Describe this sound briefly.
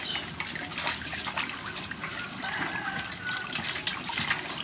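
Water splashing and sloshing in an aluminium basin as a peeled bamboo shoot is rubbed and turned by hand to wash it, in irregular splashes.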